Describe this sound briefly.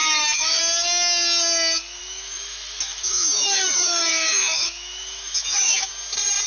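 Dremel-type rotary tool with a metal cut-off disc cutting through a metal anchor bolt. It makes a high whine whose pitch sags each time the disc bites into the metal and climbs back as the pressure eases.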